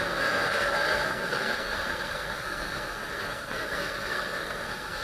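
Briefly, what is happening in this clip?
Steady rushing of wind and water on an action camera carried by a kitesurfer riding across choppy water.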